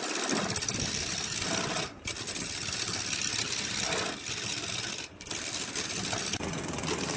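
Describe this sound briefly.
Wood lathe running while a turning tool cuts into a spinning square wooden block, roughing it down toward a cylinder: a dense, rough cutting noise with several brief breaks where the tool lifts off.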